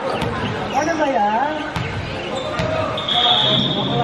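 A volleyball thudding on a wooden sports-hall floor a few times, with players shouting and the sound echoing in the hall. A brief high squeak comes near the end.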